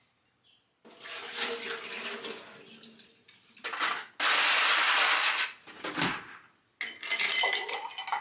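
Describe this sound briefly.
A ceramic vase clinking and knocking against a kitchen sink.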